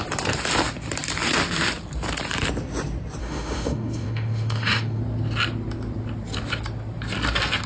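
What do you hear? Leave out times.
Small plastic parts bags crinkling and rustling as they are handled.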